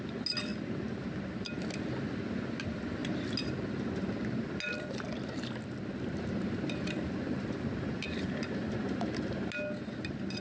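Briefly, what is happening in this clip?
A spoon beating thick yogurt and cream in a bowl: a steady wet churning swish.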